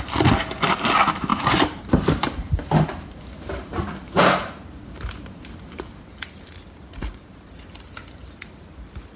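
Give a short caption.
Cardboard trading-card boxes being torn open and the foil card packs inside pulled out.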